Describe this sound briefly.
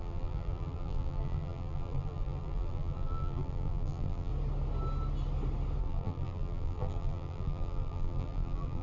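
A Citybus bus heard from inside the cabin while under way: a steady low engine drone with road and body noise.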